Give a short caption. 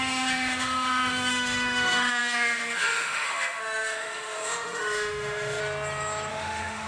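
Radio-controlled model airplane flying overhead, its engine and propeller running steadily. The pitch slowly sinks.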